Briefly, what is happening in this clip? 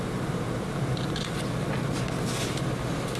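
Cardstock and paper pieces being slid and set down on a scrapbook layout: a few soft rustles and light taps, with a couple of sharper clicks, over a low steady hum.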